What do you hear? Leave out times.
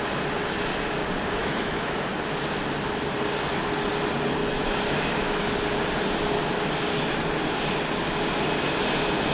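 Boeing 787-9 airliner landing: steady jet-engine noise with a held whining tone as it comes in over the runway threshold, touches down and rolls out.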